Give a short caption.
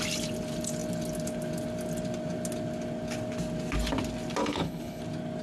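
Insignia air fryer running with a steady fan hum and rush of air.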